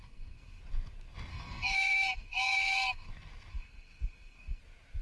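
Two short horn blasts, each about half a second long, sounding two notes together.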